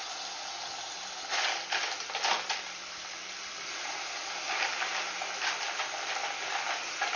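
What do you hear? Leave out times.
Tap water running into a plastic tub in a sink, filling it with soapy water.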